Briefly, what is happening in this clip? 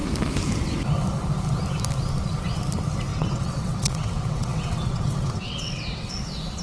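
Woodland birds singing, many short falling chirps and phrases repeating over a low steady outdoor background, with a few sharp snaps at intervals.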